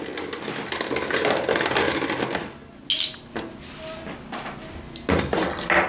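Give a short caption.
Beyblade spinning tops whirring and grinding on a plastic stadium floor, with many sharp clacks as the tops strike each other and the stadium walls. The grinding comes in stretches that rise and fade.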